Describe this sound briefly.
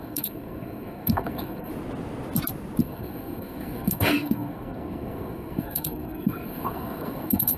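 Irregular computer mouse and keyboard clicks, about fifteen in all, single or in quick pairs.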